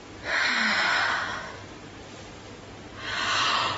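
A person sighing: a loud breathy exhale about half a second in, with a brief touch of voice at its start, then a softer breath about three seconds in.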